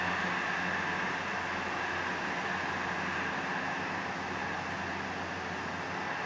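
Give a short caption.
Flour mill plant machinery running: chakki stone mills, a sifter and their electric motors give a steady, loud hum with an even rushing noise over it.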